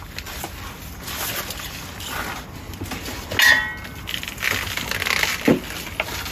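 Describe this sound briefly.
Gloved hands working potting soil into a plastic plant pot, with irregular rustling and crinkling of soil and plastic.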